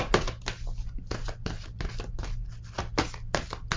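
Tarot cards being handled and shuffled by hand: a quick, irregular series of snaps and rustles.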